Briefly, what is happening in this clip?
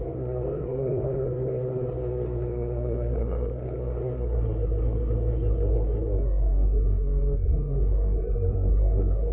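Honda XR600's single-cylinder four-stroke engine running on the move, heard close up from the bike.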